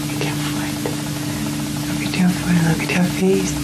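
A woman whispering and cooing softly, with a few short, low murmured sounds in the second half over a steady low hum.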